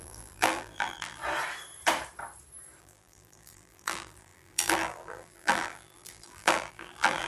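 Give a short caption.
Steel ladle stirring and scooping thick curry in a metal saucepan, clinking against the pan about a dozen times at irregular intervals.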